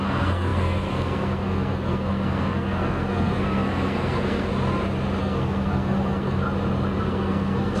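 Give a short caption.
Steady low drone of vehicle engines, unchanging throughout, with a constant hiss above it.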